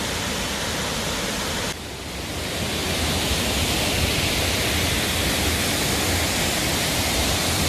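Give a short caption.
Waterfall: a steady, loud rush of falling water.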